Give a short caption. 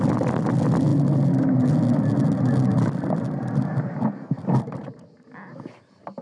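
Mountain bike riding over a rough dirt trail: steady rumbling of the tyres with dense rattling and clicking from the bike.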